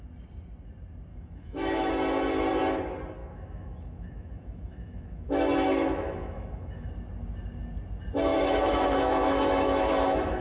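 Multi-chime air horn of an approaching Norfolk Southern diesel freight locomotive sounding three blasts: long, short, then long. A steady low rumble runs underneath.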